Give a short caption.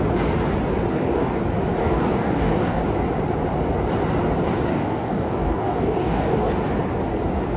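A New York City subway train of R68-series cars running along the track with a loud steady rumble and repeated clicks of the wheels over rail joints.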